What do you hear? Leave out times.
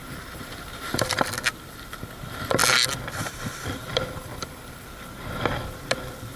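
Gloved hands handling and tearing the papery shell of a bald-faced hornet nest, with scattered sharp knocks and scrapes against the ribbed metal siding and aluminium ladder.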